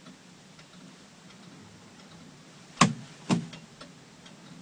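Turn-signal stalk of a 1968 Fiat 500F switched with two sharp clicks half a second apart about three seconds in, among faint ticking from the indicator flasher as the turn signals are tested.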